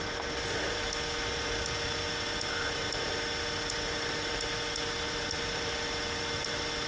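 Steady electrical mains-type hum, with faint short high ticks coming unevenly, about one or two a second.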